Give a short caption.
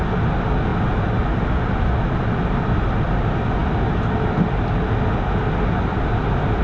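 Steady cabin noise inside a Bombardier CS100 airliner while it taxis: its Pratt & Whitney PW1500G geared turbofan engines at idle, with a low, even rumble and hum.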